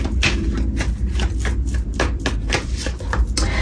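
Tarot cards being drawn and laid down on a wooden table: a string of faint, irregular card taps and slides.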